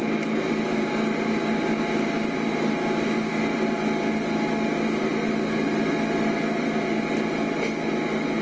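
Hydro-Tek hot-water pressure washer running steadily, a constant machine hum with a low steady tone; it cuts off suddenly near the end.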